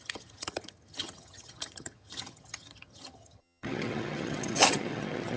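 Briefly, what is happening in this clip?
Clear green slime kneaded and pressed by hand in a glass bowl: irregular sticky clicks and pops with wet squelching.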